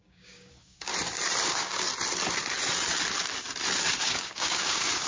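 Tissue paper in a cardboard shoe box crinkling and rustling as hands pull it apart to unwrap a pair of shoes. It starts about half a second in and stays loud and busy.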